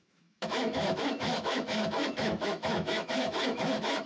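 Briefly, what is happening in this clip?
Cutting a lap joint in a wooden bearer.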